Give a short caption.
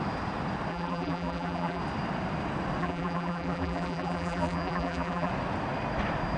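Boeing 737's twin jet engines at taxi power as the airliner turns onto the runway: a steady, even rumble and hiss with a thin steady high tone over it.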